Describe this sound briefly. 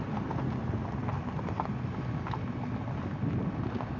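Car driving on a rough gravel road, heard from inside the cabin: a steady rumble of tyres and engine with scattered small clicks and knocks of loose stones under the wheels.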